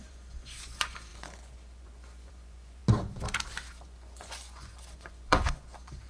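Sheets of printed paper being lifted and flipped over by hand, rustling, with two sharp thuds, one about midway and one near the end. A steady low hum runs underneath.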